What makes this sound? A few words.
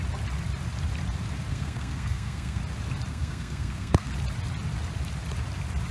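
ambient noise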